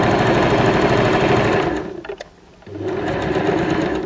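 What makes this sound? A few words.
sewing machine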